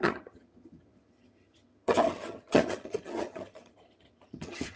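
Rigid plastic trading-card holders being handled and shuffled in the hands, sliding and clacking against one another. The sound comes in a few short spells of scraping and clicking, the longest about two seconds in.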